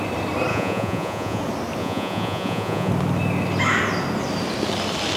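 Owl hooting faintly in woodland, with thin high songbird calls around it. Brief rustles about three and a half seconds in and again at the end.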